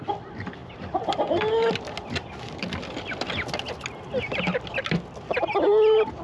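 A flock of chickens clucking, several birds calling over one another in short clucks, with a louder, drawn-out call about five and a half seconds in.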